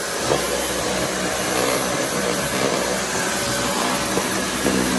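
Dyson cordless stick vacuum switched on with its trigger and running steadily with a loud, even whirr and high whine, its motorised brush head driven over the floor.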